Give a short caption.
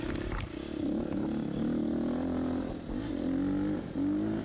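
Dirt bike engine heard up close from the rider's own bike, its revs rising and falling again and again as the throttle is worked along a narrow rocky trail, with scattered knocks and rattles from the bike.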